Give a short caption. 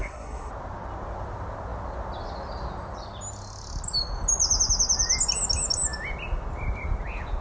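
Woodland birds singing: a few short chirps.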